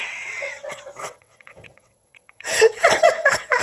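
A woman laughing: a breathy laugh tails off at the start, then after about a second of quiet a fresh run of quick, short laughs, about five a second.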